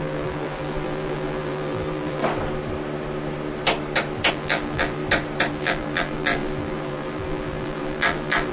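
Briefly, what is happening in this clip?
Steady low buzzing of a carpenter bee inside its bored hole in the wood.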